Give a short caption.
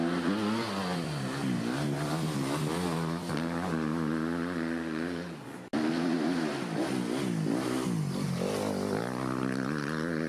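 Enduro motorcycles revving hard as they ride a dirt forest track, the engine pitch climbing and dropping with throttle and gear changes. The sound jumps abruptly several times where separate passes are cut together.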